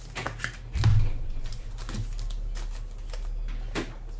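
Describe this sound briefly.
Trading cards and packs being handled on a table: scattered light clicks and rustling, with three louder knocks spread through it.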